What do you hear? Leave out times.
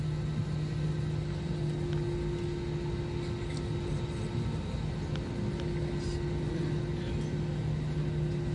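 Steady cabin drone of an airliner on the ground: a low rumble from the engines and air system, with a steady hum.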